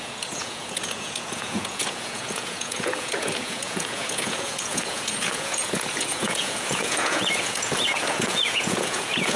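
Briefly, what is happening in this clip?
Birds chirping.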